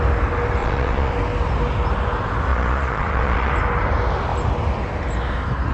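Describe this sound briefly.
Airbus Beluga XL's Rolls-Royce Trent 700 jet engines during its landing, a continuous deep rumble and roar.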